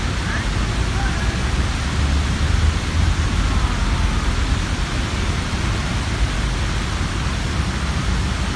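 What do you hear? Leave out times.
Water fountain jets spraying into a shallow pool, a steady hiss.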